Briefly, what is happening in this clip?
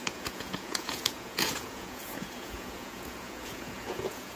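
Pokémon trading cards being handled and set down on a table.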